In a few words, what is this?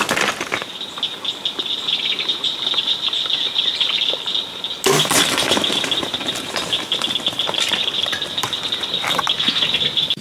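bow shot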